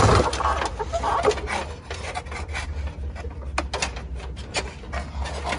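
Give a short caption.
Hands working wiring and hose against the underside of a vehicle, with small clicks and scrapes throughout.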